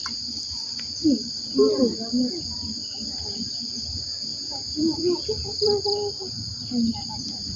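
Steady, high-pitched chorus of insects, crickets or cicadas, droning without a break, with faint children's voices chattering in the background.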